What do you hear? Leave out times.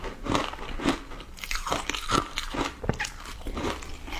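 Biting and chewing a block of frozen shaved ice coated in milk powder: dense, irregular crunching as the ice cracks and is ground between the teeth.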